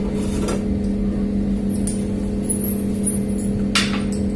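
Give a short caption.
Light clinks and taps of a steel plate and knife set down and moved on a stone kitchen countertop: several separate strikes.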